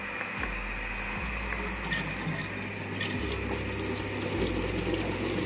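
Electric water pump of a Solteq FM110 hydraulic bench running with a steady hum while water rushes through the pipework. The rush steps up in loudness about three and a half seconds in and again about a second later as the control valve is opened toward the desired flow rate.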